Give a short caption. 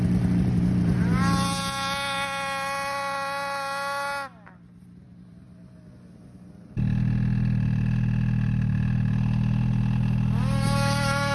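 Snowmobile engine revving hard as the sled is ridden through deep snow.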